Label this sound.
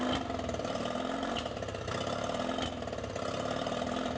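outboard motor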